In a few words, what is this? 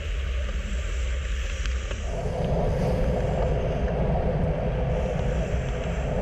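wind noise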